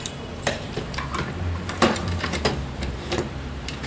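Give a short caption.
Plastic parts of a Transformers combiner figure being handled and fitted together.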